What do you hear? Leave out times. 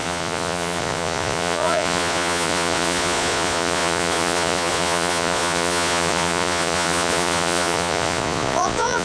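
Steady rush of a small waterfall cascading over rock into a pool.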